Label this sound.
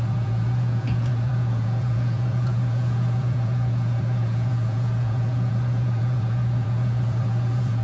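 hum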